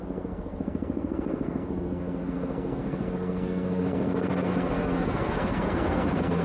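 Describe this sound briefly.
Helicopter flying low overhead.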